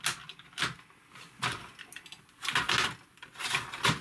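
The plastic case of a TRS-80 Model 200 laptop being handled and pressed into place, giving a series of separate plastic clicks and knocks, several of them close together about three seconds in.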